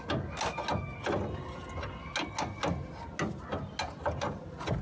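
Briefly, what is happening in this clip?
Ratchet wrench clicking in short, uneven strokes as a bolt is turned.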